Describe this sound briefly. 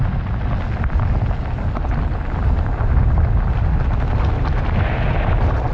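Wind noise on the microphone of a camera on a moving mountain bike, mixed with the tyres rolling over the trail.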